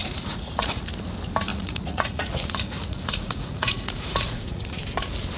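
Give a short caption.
Wood fire crackling and popping as split firewood burns, with irregular sharp snaps throughout.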